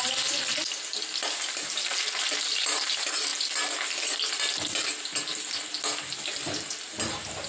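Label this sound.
frying food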